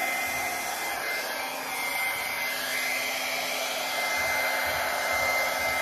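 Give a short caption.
Small handheld hair dryer running on its low setting: a steady rush of air with a faint high whine, used to blow wet acrylic paint across a canvas.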